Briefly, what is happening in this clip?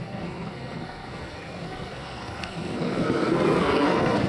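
OO gauge Bachmann USA Dock Tank model steam locomotive running on the layout with three coaches: motor hum and wheels clicking over the rail joints.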